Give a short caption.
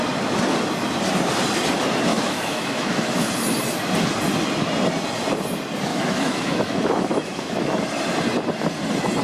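Florida East Coast Railway intermodal freight train passing at speed: a steady, loud rolling noise from its cars, with a dense run of knocks from the wheels on the rails.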